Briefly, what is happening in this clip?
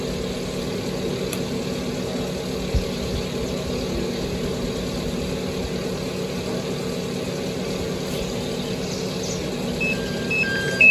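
A machine running with a steady low hum.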